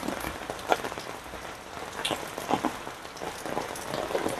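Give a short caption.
Heavy rain falling on wet pavement and puddles: a steady wash of rain with irregular louder splashes of drops close by.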